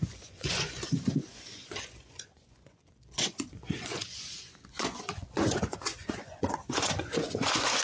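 Corrugated cardboard shipping box being handled and opened: irregular scrapes and rips of its packing tape, a short pause, then the flap folded back and a paper packing slip rustling.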